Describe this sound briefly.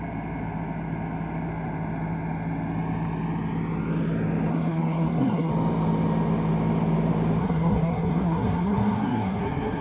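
Farm tractor's diesel engine running steadily as the tractor works through a flooded field.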